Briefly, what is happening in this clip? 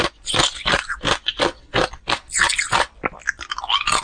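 Close-miked crunching of ice cubes being bitten and chewed.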